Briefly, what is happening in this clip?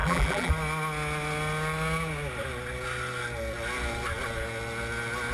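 Racing kart engine heard onboard at full throttle, its pitch climbing steadily along the straights and dropping sharply under braking for the corners, lap after lap.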